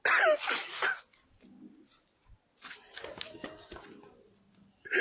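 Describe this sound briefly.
Human voices.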